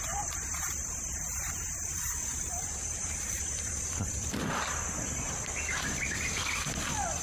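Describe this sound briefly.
Insects droning steadily at a high pitch in woodland, with faint short bird chirps now and then. A few light rustles and crunches of dry leaves are heard.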